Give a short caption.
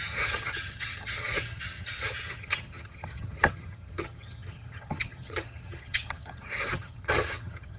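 A person chewing and biting into bún thịt nướng (rice vermicelli, grilled pork and crisp fried spring rolls), with frequent sharp clicks of chopsticks against the plate.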